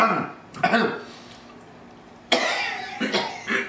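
A man coughing hard while eating, in two fits of a few coughs each: one at the start and another from about two and a half seconds in. It sounds like food caught in his throat.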